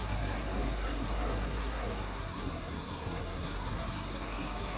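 Diesel engine of a concrete mixer truck running with a steady low rumble and a slowly wavering whine, with a quick run of short high chirps over it.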